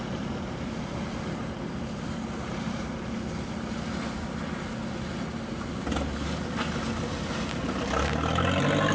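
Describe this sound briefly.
Boat engines running steadily, with the sound changing abruptly a few times between passing boats.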